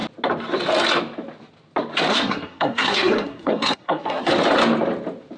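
Metal bench plane (jack plane) shaving the face of a glued-up birch board: a series of hissing cutting strokes, a few quick short ones at first, then longer strokes of about a second each, one after another.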